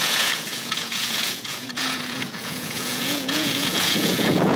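Donek FC1 alpine snowboard carving on snow: the edge scrapes and hisses over the surface, with wind on the microphone, and the rush grows louder about four seconds in.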